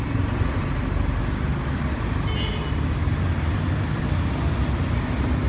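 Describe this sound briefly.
Busy street traffic: a steady mix of running engines and tyre noise.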